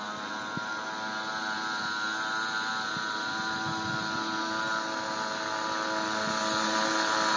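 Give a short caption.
Pocket bike's small engine heard from far off, growing steadily louder as it approaches.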